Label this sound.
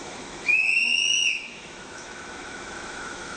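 whistle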